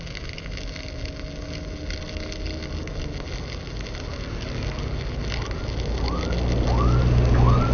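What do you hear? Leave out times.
Stick-welding arc from a Marula MMA 200 mini inverter welder burning a 3.2 mm electrode along a steel plate. The arc runs steadily without breaking.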